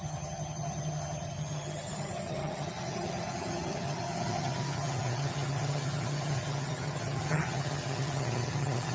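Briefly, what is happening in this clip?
Front-loading washing machine spinning up in two stages.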